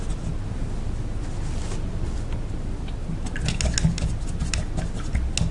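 A paintbrush being rinsed in a jar of water: soft, quiet handling at first, then a run of light clicks and scraping ticks from about three seconds in as the brush is worked against the jar.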